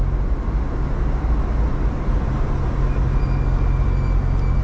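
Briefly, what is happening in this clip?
Toyota AE86 Sprinter Trueno's engine running at steady cruising revs, with road noise, heard from inside the cabin.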